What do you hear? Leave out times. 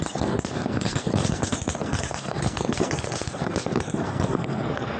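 Fireworks crackling.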